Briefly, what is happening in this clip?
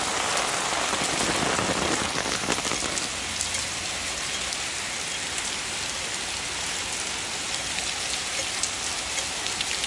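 Torrential black-rainstorm rain pouring onto the street and beating on an umbrella overhead.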